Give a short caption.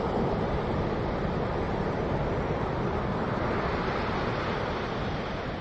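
Strong sea surf: large waves breaking and foaming onto the beach as a steady, loud wash of noise.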